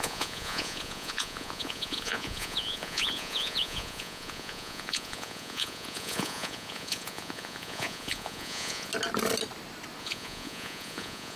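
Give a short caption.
Someone eating.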